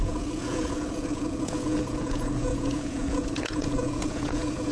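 Mountain bike rolling over a rocky dirt trail: a steady drone from the tyres and drivetrain, with a few sharp clicks and rattles from the bike and leash over the rocks.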